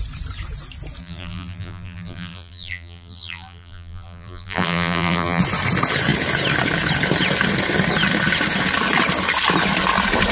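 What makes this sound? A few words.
water splashing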